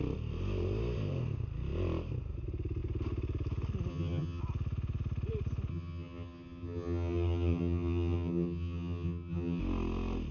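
Dirt bike engines on a steep rocky climb, revving up and down in short bursts, with a steady, even idle in the middle from about three to six and a half seconds in.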